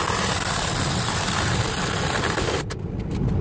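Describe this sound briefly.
A reciprocating saw (Sawzall) is cutting through the bars of a large electric motor's rotor.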